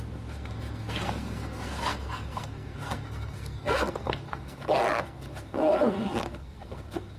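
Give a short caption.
Zippers on a Topeak MTX Trunk Bag DXP pannier pulled open and shut in a series of short runs.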